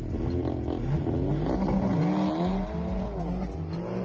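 Two cars launching off a drag-race start line. The engines rev hard and pull away, their pitch repeatedly climbing and dropping.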